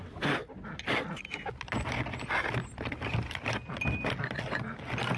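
Handling noise from metal tool parts and packaging: a hole saw and its drill bit clinking together and a stiff plastic clamshell package crinkling, a dense run of small clicks and rustles.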